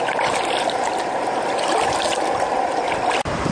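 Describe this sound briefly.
Kayak paddling: the paddle blades dipping and pulling through creek water, with a steady wash of water and a few small splashes and drips.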